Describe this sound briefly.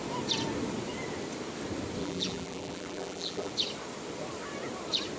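Eurasian tree sparrows chirping, about a dozen short single chirps at irregular intervals, over a faint low rumble that slowly fades.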